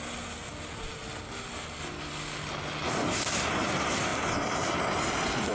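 Four 'Blitz und Donner' youth-firework ground pieces catch about two and a half seconds in, with a sharp pop. They then burn with a steady, loud hissing rush and fine crackle.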